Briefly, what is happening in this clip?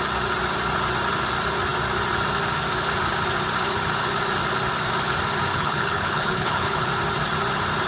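VCR fast-forwarding a videotape: a steady mechanical whir and hum from the deck's reel motor and the fast-winding tape, with a fine rapid flutter underneath.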